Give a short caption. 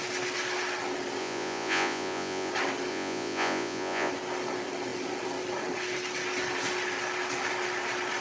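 Heavy-duty K9 dog dryer blowing steadily, a loud rush of air over a constant motor whine.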